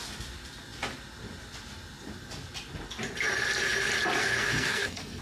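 Kitchen tap running for a little under two seconds, starting about halfway through: a steady hiss of water with a thin held whine. A short louder bump follows near the end.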